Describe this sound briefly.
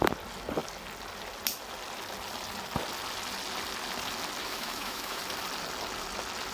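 Cabbage, carrot and chicken stir-fry simmering in a steel pan on the stove, a steady sizzling hiss.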